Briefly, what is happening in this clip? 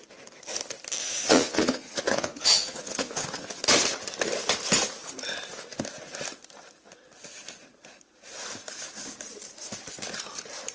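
A taped mail parcel being handled and torn open by hand: irregular crinkling, crackling and ripping of its wrapping and tape.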